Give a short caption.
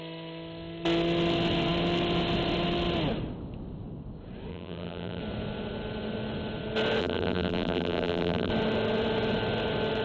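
Motor and propeller of a Versa RC plane, heard from a camera on board over wind rush.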